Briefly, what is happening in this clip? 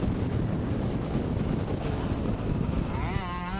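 Small pee-wee dirt bike engine revving.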